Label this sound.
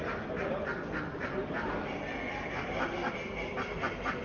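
duck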